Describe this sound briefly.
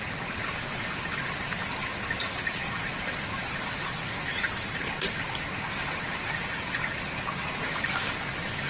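Rainwater dripping and trickling in wet woods after rain, a steady faint hiss, with a few sharp clicks and small knocks over it.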